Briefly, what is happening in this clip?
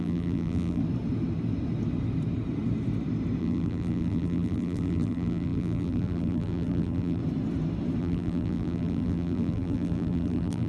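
Steady low cabin noise of a Boeing 737 on its landing approach, heard from inside the passenger cabin: jet engines and rushing air over the extended flaps.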